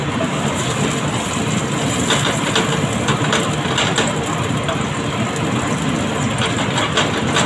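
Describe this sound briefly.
Garlic and ginger sizzling in hot oil in a nonstick frying pan.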